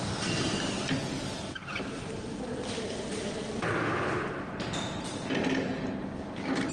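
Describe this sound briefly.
Clear plastic shrink film rustling and crackling as it is pulled off the roll and threaded by hand through a shrink-wrap machine's feed rollers.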